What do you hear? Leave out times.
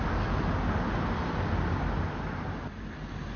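Steady city traffic noise heard from high above the street.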